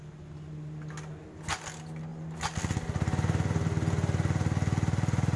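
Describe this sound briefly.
Liquid-cooled Yamaha single-cylinder motorcycle engine being kick-started: a couple of knocks.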